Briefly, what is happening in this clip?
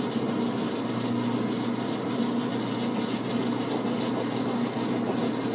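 Grizzly G4000 9x20 metal lathe running steadily under power, its spindle turning a brass rod while a tool held in the quick change tool post cuts it.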